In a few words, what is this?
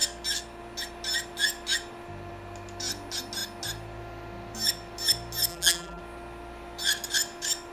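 electric nail file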